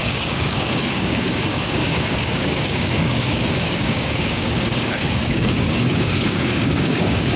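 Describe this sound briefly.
Steady rain falling during a thunderstorm.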